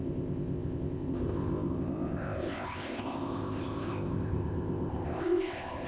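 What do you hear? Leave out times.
Car engine droning steadily.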